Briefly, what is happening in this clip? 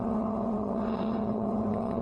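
A boat motor running with a steady hum that starts suddenly, swells louder.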